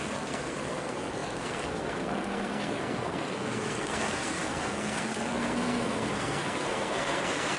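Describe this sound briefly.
Harbour ambience: a steady wash of wind and water noise, with a faint low engine hum that swells and fades a few times.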